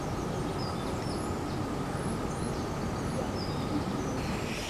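Outdoor garden ambience: a steady low background noise with faint, scattered bird chirps, and a brief rustle about four and a half seconds in.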